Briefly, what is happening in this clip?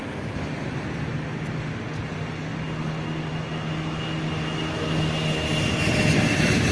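A motor vehicle passing by.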